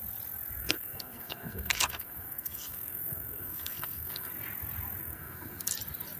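Hands handling fishing tackle while baiting a hook with a mealworm: a few faint, scattered clicks and light rattles over a quiet background.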